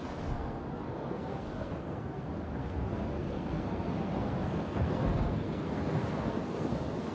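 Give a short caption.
Small sea waves washing and breaking over a rocky shore ledge, a steady surging wash, with wind buffeting the microphone in a few low thumps.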